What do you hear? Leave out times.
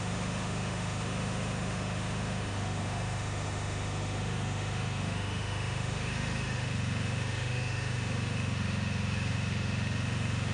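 GY6 150cc long-case single-cylinder four-stroke scooter engine being started.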